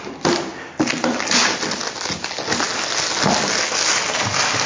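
Clear plastic wrapping crinkling and rustling as it is pulled off a hard plastic storage box, with a sharp click about half a second in and another about a second in.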